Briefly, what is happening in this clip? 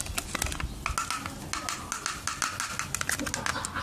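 Metal spoon clinking and scraping against a clear plastic cup while stirring a paste into liquid.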